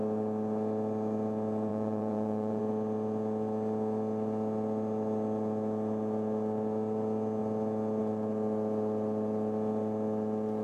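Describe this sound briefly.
Light aircraft's piston engine and propeller at takeoff power during the takeoff roll and climb-out, a steady drone that holds one pitch.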